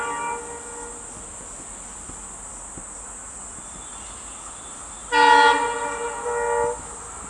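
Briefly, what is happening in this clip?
Indian Railways locomotive air horn sounding two long blasts.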